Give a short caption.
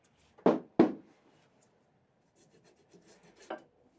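Masking tape being worked onto the cast-iron body of a Record No. 3 vice and trimmed with a craft knife.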